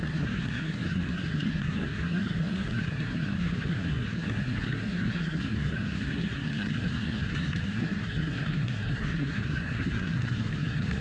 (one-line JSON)
{"title": "Kuldiga, waterfall through hydrophone", "date": "2021-07-12 07:20:00", "description": "Early morning, the best time to visit the place! hydrophones in Venta's waterfall", "latitude": "56.97", "longitude": "21.98", "altitude": "20", "timezone": "Europe/Riga"}